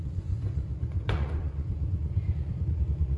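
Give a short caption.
A steady low rumble of an engine running.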